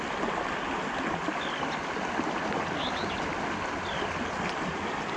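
Flowing stream water, a steady rush, with a few short, high, falling chirps over it.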